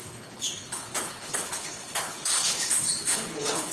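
Table tennis ball hit back and forth in a doubles rally: a quick series of sharp clicks of the ball on rubber bats and the table, the loudest about halfway through.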